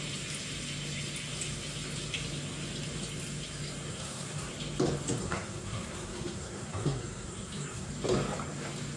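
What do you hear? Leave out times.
A pot of chicken soup simmering on a gas burner: a steady watery hiss that slowly fades, broken by a handful of knocks and clinks of a metal ladle against the aluminium pot.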